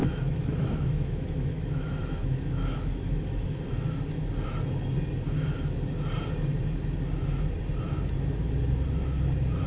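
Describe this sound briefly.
Steady low rumble inside a parked car's cabin.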